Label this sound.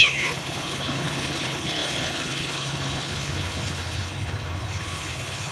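cat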